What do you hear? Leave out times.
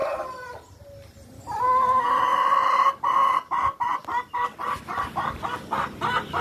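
Farmyard chickens calling.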